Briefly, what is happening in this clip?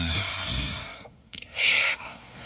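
A person snoring: several rattling snores on the in-breath, with shorter hissing breaths between them.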